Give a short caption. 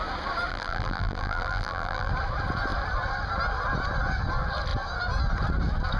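A large flock of geese honking continuously, many calls overlapping.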